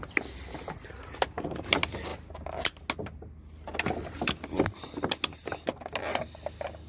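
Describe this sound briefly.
Irregular sharp clicks and knocks from hands working at a wooden rabbit hutch and a plastic water bottle, over a low steady rumble.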